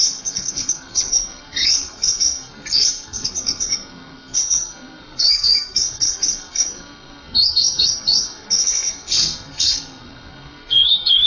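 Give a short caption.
Green leafbird (cucak ijo) singing hard in rapid phrases of high, quick notes broken by short pauses.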